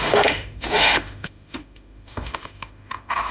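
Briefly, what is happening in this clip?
Close-up handling of kraft cardboard packaging: scattered taps, scrapes and crinkles.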